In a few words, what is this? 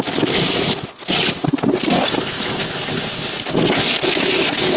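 spray can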